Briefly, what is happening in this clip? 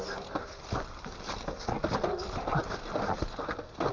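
Mountain bike riding down a rocky dirt singletrack: tyres crunching over stones and the bike rattling, with irregular knocks and clatters and a few brief squeaks.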